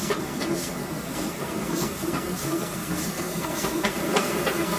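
Old steam train running: a steady low rumble with scattered sharp clanks and knocks.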